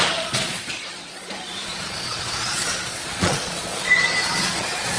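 Electric Team Associated 2WD RC buggies running on an indoor clay track: motor and tyre noise, with a loud sharp knock at the very start and another past the middle. A steady high whine comes in about four seconds in and lasts about a second.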